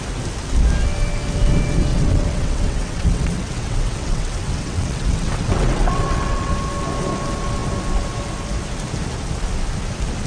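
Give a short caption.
Thunder rumbling under steady rain.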